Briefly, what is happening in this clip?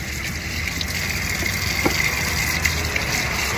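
Tap water running steadily while hands are washed under it.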